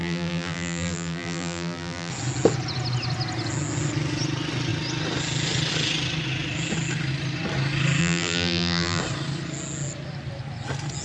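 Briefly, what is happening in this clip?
A steady low engine-like hum.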